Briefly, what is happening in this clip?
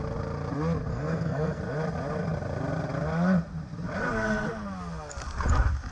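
Stand-up jet ski engine revving up and down over and over, with water spraying and slapping around the hull.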